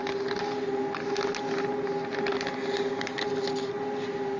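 Crinkling and crackling of a metallized anti-static bag being handled as a circuit board is worked out of it: a scatter of sharp crinkles over a steady background hum.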